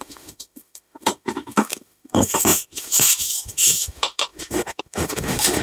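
Kitchen handling sounds of a Preethi mixer-grinder jar after grinding, with the motor off: irregular clicks and knocks of the jar and lid, a sharp knock and scraping about two seconds in, and more scraping near the end.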